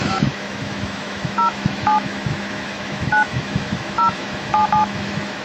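iPhone 4 keypad sounding touch-tone beeps as a phone number is dialled key by key: about seven short, faint two-note beeps at uneven gaps, with soft taps of handling underneath.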